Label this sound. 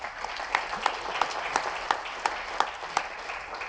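applause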